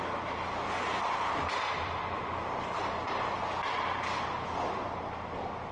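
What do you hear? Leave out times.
Ice hockey game sounds in a large indoor rink: skate blades scraping across the ice with several sharp knocks of sticks and puck, over a steady low hum.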